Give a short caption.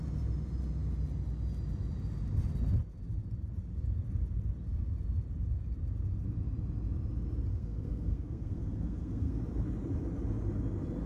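McDonnell Douglas MD-88 heard from the cabin while landing, its rear-mounted Pratt & Whitney JT8D engines running steadily with a faint high whine.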